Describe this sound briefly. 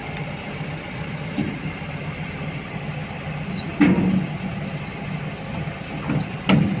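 Heavy diesel engine of a SANY SCC550A crawler crane running steadily as the crane creeps along on its tracks.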